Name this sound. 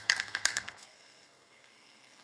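paint stirring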